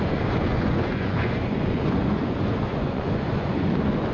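Steady wind rush over the microphone of a camera on a moving motorcycle, with the bike's engine and road noise running underneath.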